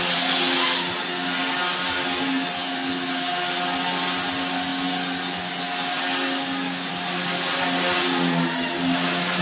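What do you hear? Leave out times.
Blade mCP X BL micro collective-pitch RC helicopter in flight: a steady rotor buzz with a high, thin electric-motor whine that wavers slightly in pitch.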